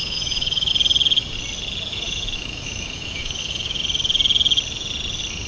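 Forest ambience: a faint chorus of high trilling calls from night creatures. One louder trill swells up and stops twice, about a second in and again about four seconds in.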